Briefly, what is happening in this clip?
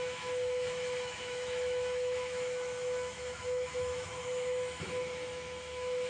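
Combat robot's spinning weapon running at full power with a loud, steady whine.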